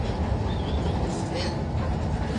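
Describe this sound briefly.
Intercity bus engine and road noise heard from inside the cab while the bus drives along.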